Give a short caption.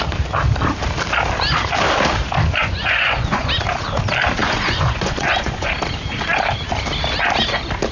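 Male guanacos fighting and chasing: repeated shrill calls, with many short knocks and scuffles of hooves and bodies throughout.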